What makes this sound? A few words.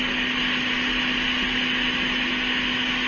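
motor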